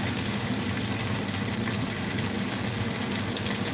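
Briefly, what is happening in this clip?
Pieces of mayao fish sizzling steadily as they shallow-fry in a little oil in a nonstick pan, a continuous hiss with scattered small crackles. A steady low hum runs underneath.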